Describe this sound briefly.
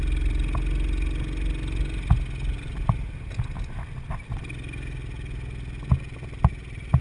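TaoTao Coolster 125 ATV's small single-cylinder four-stroke engine running as it is ridden along a rough dirt trail.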